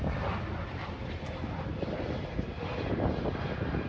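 Twin-engine jet airliner's engines at takeoff thrust as it climbs out just after lift-off: a steady, loud rumbling noise.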